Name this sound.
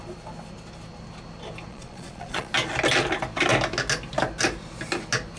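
oil burner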